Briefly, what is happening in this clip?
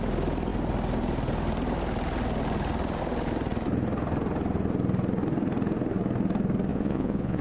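An MV-22B Osprey tiltrotor's twin turboshaft engines and proprotors running loudly with a steady, rhythmic rotor beat.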